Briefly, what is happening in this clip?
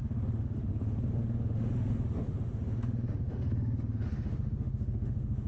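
ATV engine running steadily at close range under the rider.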